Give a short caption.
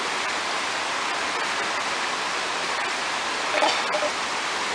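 Small river rapids rushing over rocks, a steady wash of water.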